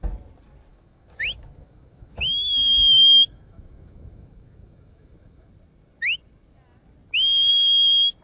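A sheepdog handler's whistle gives the same command twice. Each command is a short rising chirp followed about a second later by a long held note. These are whistle commands directing the sheepdog as it drives the sheep.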